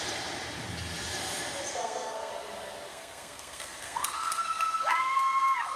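Spectator crowd noise with voices in a large indoor pool hall, then, about four seconds in, a loud held tone in several pitches at once that slides up, holds, and slides back down.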